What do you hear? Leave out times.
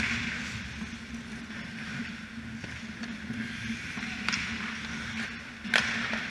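Ice hockey skates scraping and carving on the ice, with several sharp clacks of sticks and puck over a steady low hum.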